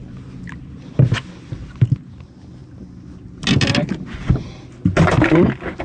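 Plastic cooler on a boat deck being handled as a caught fish is stowed: a few sharp knocks, then two louder clattering bursts of the lid and latch in the second half.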